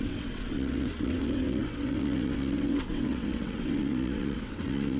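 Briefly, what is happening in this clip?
Off-road motorcycle engine running under constantly changing throttle on a rough dirt trail, its pitch rising and falling as it revs up and backs off.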